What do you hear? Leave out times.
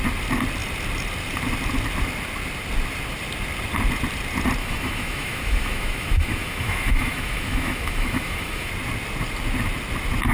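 River water flowing and lapping against the bank, with scattered close knocks and splashes from handling at the water's edge.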